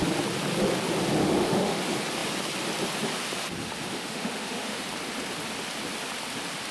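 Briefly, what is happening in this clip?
Heavy summer rain falling steadily in a downpour.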